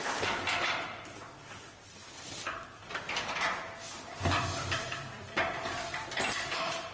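An African elephant working a wooden kerplunk enrichment feeder: irregular scraping, rustling and a few sharp knocks, with quiet voices in the background.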